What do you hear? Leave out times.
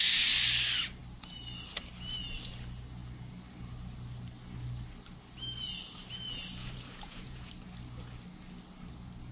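Steady high-pitched buzzing of insects.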